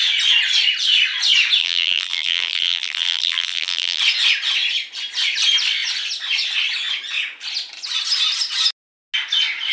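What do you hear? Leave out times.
A flock of birds chattering and squawking continuously in a dense, overlapping mass of calls.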